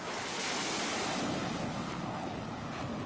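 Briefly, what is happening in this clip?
Fighter jet taking off from an aircraft carrier's flight deck.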